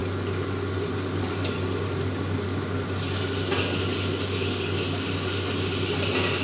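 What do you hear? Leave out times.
Stir-frying in a wok over a gas wok burner.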